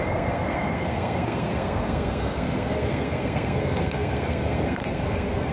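Steady rushing of a river's rapids and small waterfall, with a couple of brief clicks, the clearest about four and a half seconds in.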